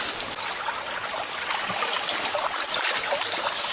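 Water trickling steadily in a small stream of fresh drinking water.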